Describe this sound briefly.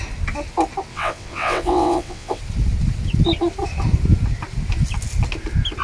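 Several chickens clucking as they feed: many short clucks.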